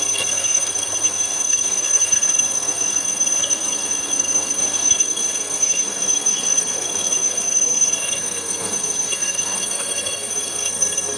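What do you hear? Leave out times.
Military light helicopter's turbine engine running with a steady high whine and its rotor turning, through lift-off and the climb away.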